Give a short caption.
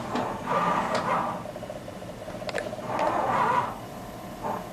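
A camcorder's own mechanical noise: the zoom motor whirring in several short runs, with a few sharp clicks of the zoom button.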